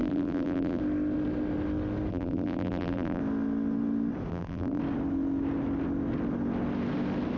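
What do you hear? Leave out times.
Motorcycle engine running at road speed, its note climbing and dropping with throttle and gear changes, under heavy wind rush on the microphone.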